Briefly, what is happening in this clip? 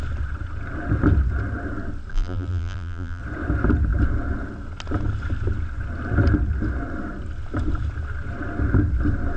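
Single racing scull being rowed.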